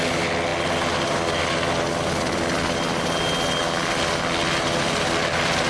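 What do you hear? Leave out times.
NH90 helicopter's twin turboshaft engines and main rotor running on the ground as it taxis: a steady, loud drone with a rush over it and a faint high whine that comes and goes.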